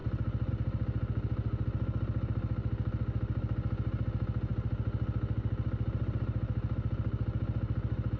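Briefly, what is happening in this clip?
Motorcycle engine running steadily as the bike is ridden, an even, unchanging note with no revving or gear change.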